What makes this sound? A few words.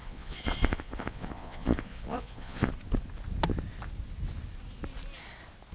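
footsteps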